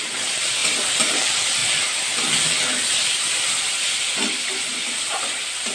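Sliced onions and green chillies sizzling in hot mustard oil in a metal kadai, with a spatula scraping and stirring through them a few times.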